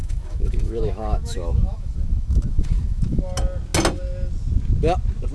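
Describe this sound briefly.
Short stretches of a man's voice, vocal sounds rather than clear words, over a steady low rumble, with a few sharp clicks.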